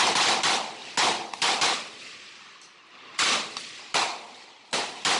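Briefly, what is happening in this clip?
FN SCAR 16S semi-automatic rifle firing 5.56 mm rounds: dozens of sharp shots at an uneven pace, often two or three in quick succession.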